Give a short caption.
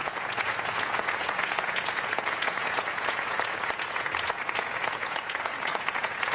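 Concert audience applauding.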